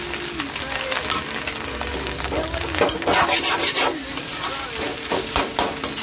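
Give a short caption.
Egg podimas sizzling in a frying pan while a flat metal spatula scrapes and stirs it against the pan in quick irregular strokes.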